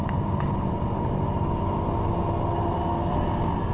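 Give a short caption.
Trail motorcycle engine running steadily while riding, with other trail bikes nearby.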